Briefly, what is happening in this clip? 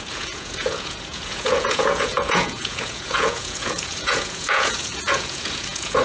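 Metal spoon clanking and scraping against a hot pan of sizzling pork sisig as it is scooped out.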